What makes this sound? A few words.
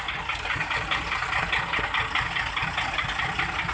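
truck engine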